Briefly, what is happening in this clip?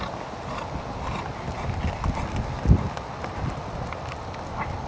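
Hoofbeats of a horse being ridden through a dressage test: a run of soft, irregular thuds.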